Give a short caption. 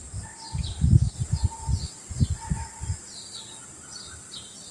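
Outdoor birdsong: a steady run of short high chirps with a few lower calls.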